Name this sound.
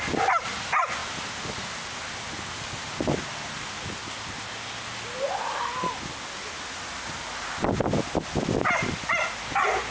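dog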